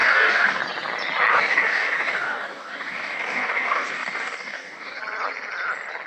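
A dense chorus of frogs calling in rapid, repeated notes. It fades out over the last few seconds.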